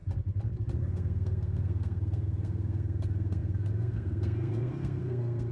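Side-by-side UTV engine running, pulsing at first, then settling into a steady drone as the vehicle pulls away; from about four seconds in its pitch rises and falls as it is revved while driving.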